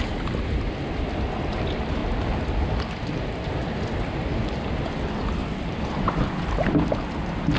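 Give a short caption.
Steady rain falling on shallow flowing water.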